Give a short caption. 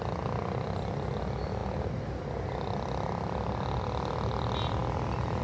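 Steady low rumble of distant road traffic, motorcycle and truck engines running on the road.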